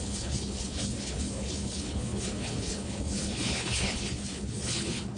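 Blackboard duster rubbing over a chalkboard, wiping off chalk with repeated back-and-forth strokes.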